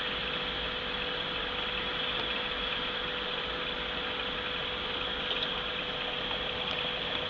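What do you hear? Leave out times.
Aquarium pump running with a steady hum and hiss.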